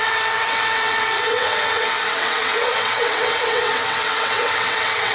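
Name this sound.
milling machine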